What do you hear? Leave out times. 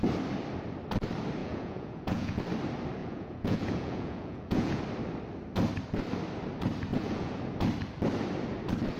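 A 66-shot King of Willows firework cake firing its shots one after another.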